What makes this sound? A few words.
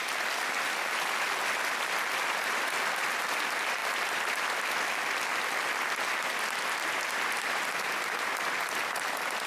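applause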